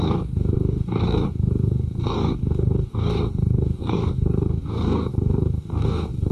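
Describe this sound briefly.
Domestic tabby cat purring close up.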